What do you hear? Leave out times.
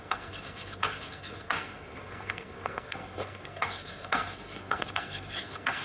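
Chalk writing on a chalkboard.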